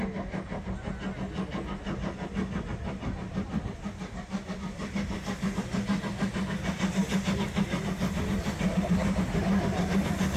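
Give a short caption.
LMS Jubilee class three-cylinder 4-6-0 steam locomotive 45596 Bahamas working a train, running with hissing steam and growing steadily louder as it approaches.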